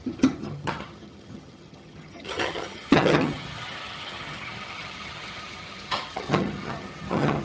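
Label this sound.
frying pan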